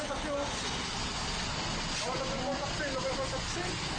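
Street ambience: a steady low traffic rumble with people's voices talking over it.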